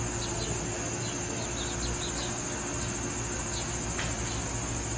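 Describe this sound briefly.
Crickets trilling in a steady, high-pitched chorus.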